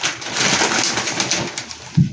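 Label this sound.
plastic bag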